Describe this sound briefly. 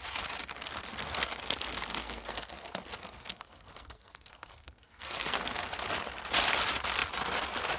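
Baking parchment crinkling and rustling as it is scrunched and folded around a rack of veal, in several bursts with short pauses.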